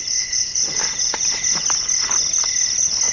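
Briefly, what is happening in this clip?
A steady chorus of night insects.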